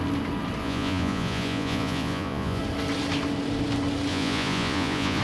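Prinoth M450s-1600 skid steer mulcher running under load on a compact track loader: the diesel engine and spinning drum keep up a steady hum while swells of grinding noise come and go as the teeth chew into brush, loudest about four to five seconds in.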